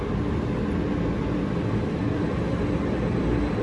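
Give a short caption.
Steady low rumble with a faint hum in an underground light-rail station, with a train standing at the platform.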